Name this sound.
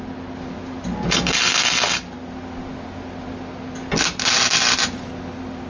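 welder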